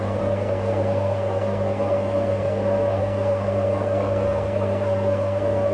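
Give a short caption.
Hotpoint WM63 front-loading washing machine turning its drum of laundry on the final short spin.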